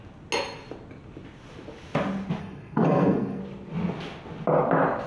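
A person groaning through a mouthful of food he finds revolting while forcing it down. There is a sharp click about half a second in, then three or four short, muffled groans.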